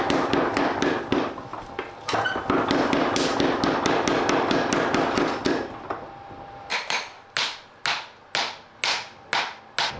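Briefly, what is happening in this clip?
Hammer blows striking a red-hot block of steel on an anvil as it is forged and folded. They come in fast, even runs of many blows.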